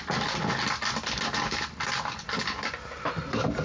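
A fast, irregular run of light clicks and taps close to the microphone, thinning out a little past the middle.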